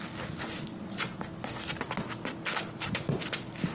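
Shoes scuffing and stepping on a concrete shot put circle as a thrower moves through a shot put throw: a run of irregular scrapes and clicks.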